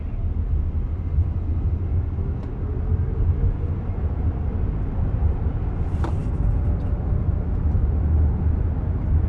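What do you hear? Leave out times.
Cabin noise inside an electric Jaguar I-PACE robotaxi: a low rumble while it stands at a light, with traffic swelling past.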